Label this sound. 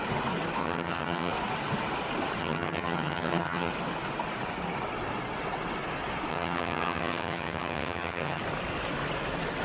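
running water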